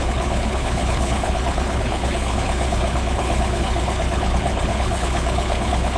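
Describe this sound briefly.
Tractor-driven paddy threshing machine running steadily.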